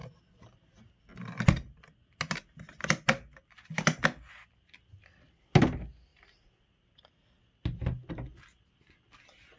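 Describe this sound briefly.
Irregular knocks and clunks of hard plastic as a cooler and the ice container and ice pack inside it are handled, coming in several clusters.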